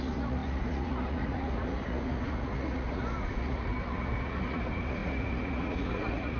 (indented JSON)
{
  "title": "Taipei, Taiwan - Take the MRT",
  "date": "2012-12-05 20:56:00",
  "latitude": "25.08",
  "longitude": "121.52",
  "altitude": "13",
  "timezone": "Asia/Taipei"
}